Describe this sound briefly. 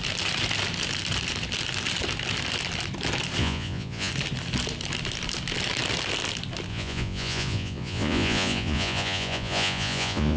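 Clear plastic bag crinkling and rustling as it is pulled off a drive enclosure, with a few dull knocks from handling.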